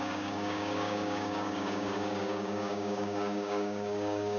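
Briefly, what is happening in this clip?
Twin Otter floatplane's turboprop engines and propellers running loud, heard from inside the cabin, with a steady high turbine whine over the propeller drone.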